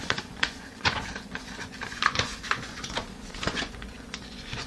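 Paper and a plastic wrapper rustling and crinkling as art prints are slid out of their packaging and handled, with irregular light ticks and crackles.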